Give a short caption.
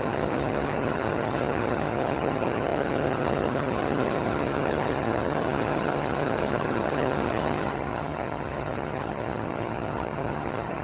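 Loud, steady rush of river current pouring over rocks, heard up close while wading.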